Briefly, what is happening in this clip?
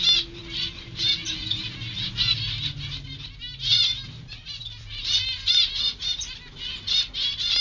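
Zebra finches calling.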